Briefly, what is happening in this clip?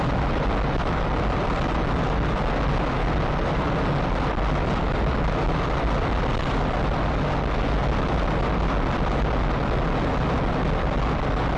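Loud, steady road and wind noise inside a car cruising at highway speed, as picked up by a dash cam's microphone, with no change in pitch or level.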